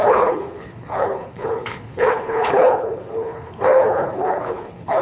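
Dogs barking repeatedly in shelter kennels, about one bark a second, with a few sharp clicks in between.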